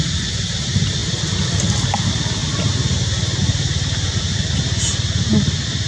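Steady, high-pitched drone of insects in the trees, with a couple of faint clicks about two seconds in.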